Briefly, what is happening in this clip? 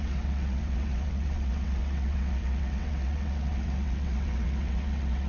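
Steady low engine drone heard from inside a moving vehicle's cabin, over an even hiss of rain and tyres on the wet road.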